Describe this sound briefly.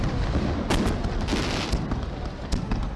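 Aerial firework shells bursting in quick succession: sharp bangs over deep rolling booms, very loud.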